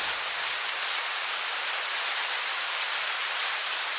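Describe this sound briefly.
Night-time field ambience.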